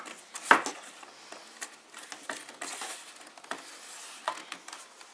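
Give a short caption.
Hands rubbing and handling a leather-wrapped door panel, with scattered rustles and taps.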